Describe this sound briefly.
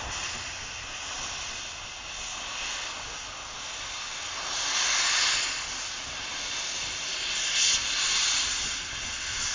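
Steam locomotives venting steam with a steady, loud hiss that swells and eases; the steam is escaping low at the front by the cylinders of LMS Princess Coronation Pacific 46233.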